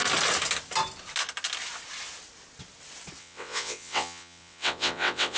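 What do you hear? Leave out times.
Metal clinks and clatter of a steel milling slide being unbolted with a spanner and lifted off a lathe's cross slide: a few sharp knocks early.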